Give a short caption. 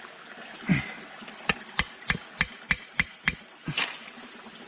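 Water trickling steadily.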